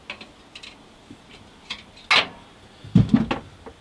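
Clicks and knocks from hands working on an old Armstrong Siddeley diesel engine as it is readied to start, the engine not yet running. Scattered light ticks, one sharp click a little past two seconds in, then a quick run of heavier knocks near the end.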